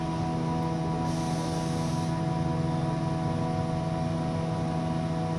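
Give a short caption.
Oxair 500 LPM PSA oxygen generation plant running.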